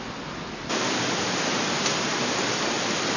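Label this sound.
river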